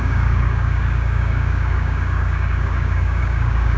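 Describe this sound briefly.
A steady low hum and rumble that holds level throughout, with no distinct knocks or events in it.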